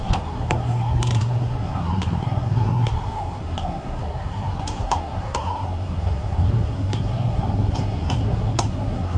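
Torque wrench ratcheting in irregular sharp clicks as screws are tightened on a motorcycle engine, over a steady low hum.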